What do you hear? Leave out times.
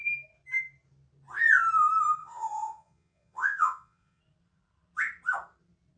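African grey parrot whistling a string of clear notes.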